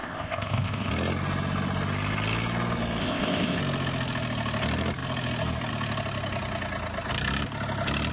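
Massey Ferguson 245 tractor's three-cylinder diesel engine running through a vertical New Holland tractor silencer. It revs up about a second in, eases back down a few seconds later, then runs steadily.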